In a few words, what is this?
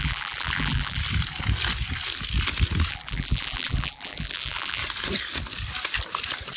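water hose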